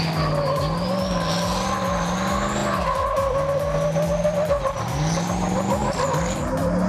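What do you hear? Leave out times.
Turbocharged LS V8 of a Chevy Silverado prerunner revving hard, its pitch rising and falling again and again with throttle and shifts, under tyre squeal from the truck sliding.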